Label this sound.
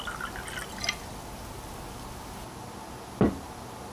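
thump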